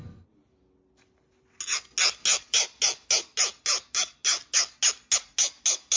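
A Tsubosan HRC65 hardness test file scraped in quick, even strokes across a freshly quenched wootz crucible steel dagger blade, about four strokes a second, starting about one and a half seconds in: a file test of whether the blade hardened in the quench.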